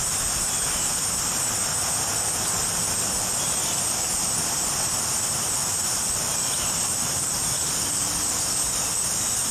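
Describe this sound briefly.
Steady high-pitched chorus of insects.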